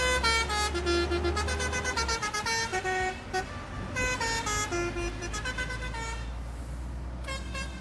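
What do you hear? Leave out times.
Truck's multi-tone 'telolet' air horn playing a tune in quick stepped notes.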